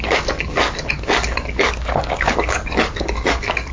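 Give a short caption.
Close-miked chewing and crunching as a man eats spicy kimchi: a continuous crisp crackle of crunches.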